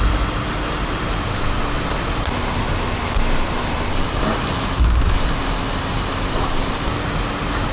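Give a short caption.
Small sharp clicks and taps of hands working stripped wires into the screw terminals of a robot's motor-driver board, spaced out over a steady low background hiss.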